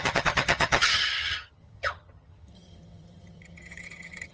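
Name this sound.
hydraulic press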